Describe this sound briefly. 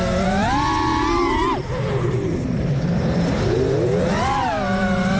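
Brushless motors of an FPV freestyle quadcopter whining, the pitch swooping up and down over and over as the throttle is pumped.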